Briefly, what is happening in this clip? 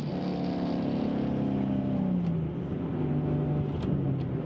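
Nissan 370Z's V6 engine under way, its note rising and falling in pitch as the revs climb and drop through the gears.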